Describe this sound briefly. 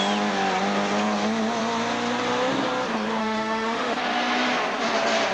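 Two-litre rally kit car engine at high revs as the car drives flat out along a tarmac stage.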